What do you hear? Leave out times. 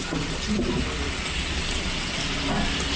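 Pork belly sizzling steadily on a tabletop barbecue grill plate, with a few faint short sounds at moments.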